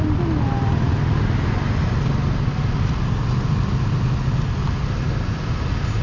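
Small motor scooter engine idling steadily, with road traffic noise around it.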